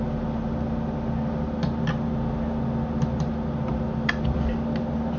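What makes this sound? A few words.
computer keyboard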